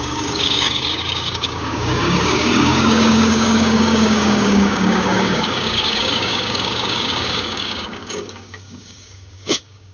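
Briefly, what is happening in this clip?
Small rice combine harvester's engine running steadily.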